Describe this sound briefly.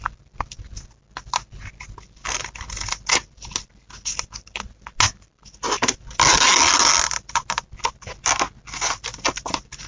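Stationery items being handled and packed into a zippered pencil case, with sharp clicks and taps as plastic pieces are picked up and set down.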